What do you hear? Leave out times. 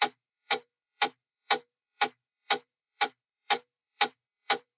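Wooden mechanical metronome ticking at 120 beats per minute.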